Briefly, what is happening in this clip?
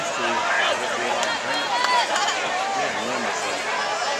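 Spectators at a high-school football stadium chattering, many voices overlapping at once with no single voice standing out.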